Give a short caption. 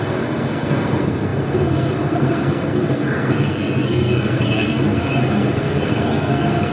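Steady low background hum.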